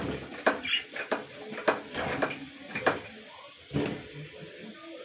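Hand spray bottle misting water over budgies in their cage: a run of short squirts, about two a second, then one more after a pause.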